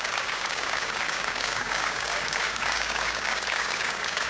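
Crowd applauding: a steady patter of clapping with no bangs.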